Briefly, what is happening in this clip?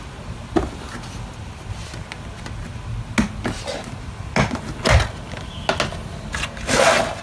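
Sharp hard-plastic clicks and knocks from a clear plastic compartment organizer box being handled.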